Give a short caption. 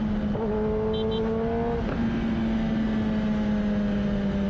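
Inline-four sport motorcycle engine being ridden hard: the pitch climbs under throttle and drops suddenly at several gear changes, over a steady rushing noise.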